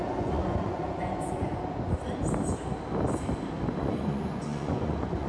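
Sydney Trains double-deck electric train running into an underground station platform: a steady, loud rumble of wheels and motors echoing in the tunnel, with several brief high wheel squeals.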